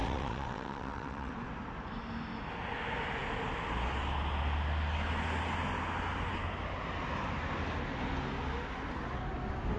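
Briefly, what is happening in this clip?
Wind rush and road noise riding a Harley-Davidson LiveWire electric motorcycle, with no engine note, only the electric motor's whine.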